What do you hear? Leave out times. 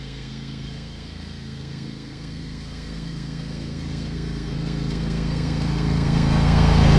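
Husqvarna riding lawn mower's engine running steadily.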